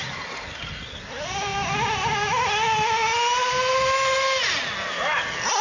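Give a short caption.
Nitro RC truck engine revving high in repeated climbing passes, cutting back between them.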